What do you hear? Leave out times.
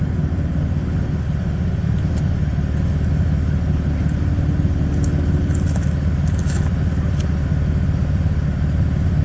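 Ship's engines running with a steady low drone that grows louder as the small cruise ship National Geographic Sea Lion approaches.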